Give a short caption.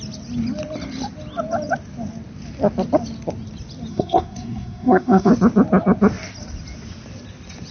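Aseel chickens clucking: a few scattered single clucks.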